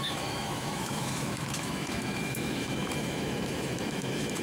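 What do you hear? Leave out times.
Airbus A340-600 cabin ambience at the gate: steady ventilation hum with faint steady tones and scattered clicks.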